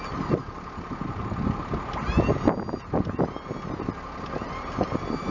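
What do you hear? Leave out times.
Truck machinery running with a steady high whine, irregular clanks and knocks, and short squeaks.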